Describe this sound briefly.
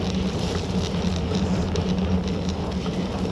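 Mountain bike ridden fast over a muddy dirt track, heard from a camera on the bike: a continuous rumble of tyres and frame, with scattered rattles and clicks from the bike over bumps and wind on the microphone.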